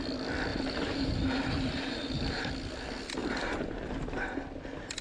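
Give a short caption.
Mountain bike on a rough dirt trail, its rear freehub ratcheting as it coasts.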